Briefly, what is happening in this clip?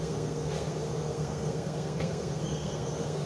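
Steady machine hum over even background noise.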